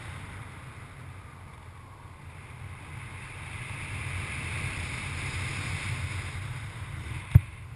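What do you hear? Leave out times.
Steady rush of airflow over an action camera's microphone in paraglider flight.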